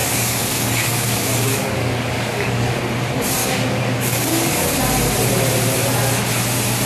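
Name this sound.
spray gun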